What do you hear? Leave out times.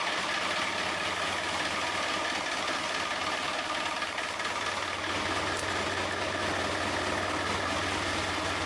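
Case David Brown 995 tractor's three-cylinder diesel engine running steadily at idle.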